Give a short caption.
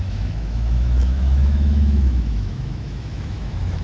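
Road traffic.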